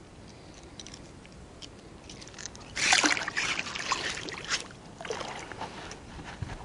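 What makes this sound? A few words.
water splash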